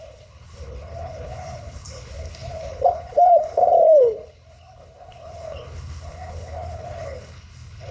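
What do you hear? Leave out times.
Spotted dove cooing.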